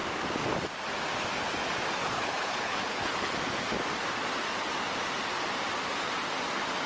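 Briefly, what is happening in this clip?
Steady rush of white water pouring over a river weir and churning in the stopper wave below it.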